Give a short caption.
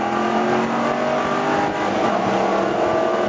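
Ford Mustang FR500S race car's 4.6-litre V8, heard from inside the cabin at racing speed.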